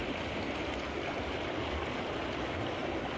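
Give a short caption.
Small creek cascading down rock ledges into pools: steady rushing, splashing water.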